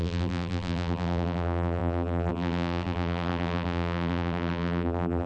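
Heavy wind buffeting on a helmet-mounted camera microphone at speed, loud enough to drown most of the engine. Beneath it, the 50cc GY6 scooter's single-cylinder four-stroke runs hard at full throttle on a top-speed run. The engine's steady drone is clearest only in the first moment.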